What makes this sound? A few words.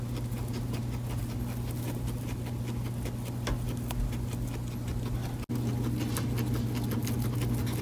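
guinea pig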